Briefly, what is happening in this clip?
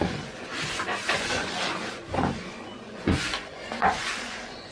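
Long thin wooden rolling pin (oklava) rolling out a sheet of börek dough on a wooden board: steady rubbing and scraping of wood, broken by occasional sharp knocks of wood on wood.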